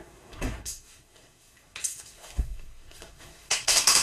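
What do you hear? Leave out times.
Handling noises as a man sits down in a gaming chair and moves things on a desk.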